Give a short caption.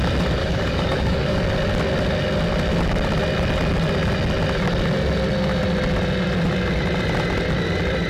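Motorcycle engine running at a steady road speed, its note holding over a loud low rush of wind and road noise.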